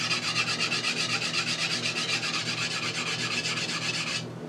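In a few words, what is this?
knife sharpening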